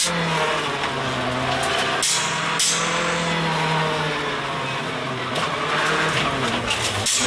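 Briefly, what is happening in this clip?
Mitsubishi Lancer WRC05 rally car's turbocharged four-cylinder engine heard from inside the cockpit, revving hard and dropping back again and again through gear changes at stage speed, with frequent sharp cracks along the run.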